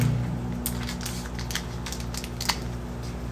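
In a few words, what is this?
model parts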